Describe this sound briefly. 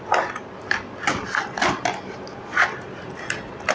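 Keyboard of a Dell Latitude E6410 laptop being pried up with a screwdriver: a run of sharp, irregular plastic clicks and snaps as the tool works along its edge and the keyboard comes free of the chassis.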